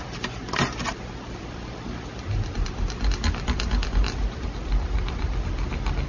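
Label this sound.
wax on wood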